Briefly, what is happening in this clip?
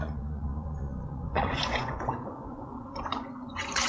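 Water splashing and sloshing in several short, irregular bursts.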